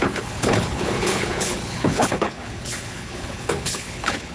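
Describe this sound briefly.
Industrial thermoforming machine running, with a steady low hum and irregular clusters of mechanical clanks and hissing.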